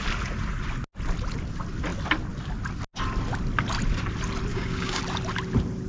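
Wind buffeting the microphone over water rushing and splashing along a sailboat's hull under way at sea. The sound drops out briefly twice, about a second in and about three seconds in, and a faint steady hum comes in about four and a half seconds in.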